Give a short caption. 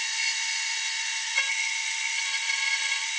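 Vertical milling machine with an end mill side-cutting a steel bracket. It makes a steady high-pitched whine of several tones, with the cutting sound brightening and fading as the cut goes on.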